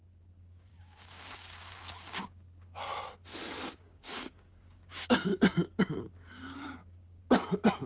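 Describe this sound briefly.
A person coughing in repeated harsh fits, with long noisy breaths between them, over a faint steady low hum.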